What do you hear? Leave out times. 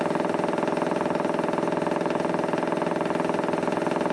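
Żefam electric wood chipper running empty, a steady machine hum with several held tones from its electric motors and drive.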